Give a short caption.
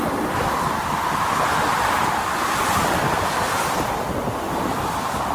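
Road traffic on a bridge: cars passing close by in a continuous stream of tyre and engine noise that swells and fades with each vehicle.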